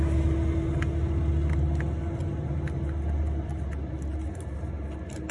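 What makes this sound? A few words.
electrical connector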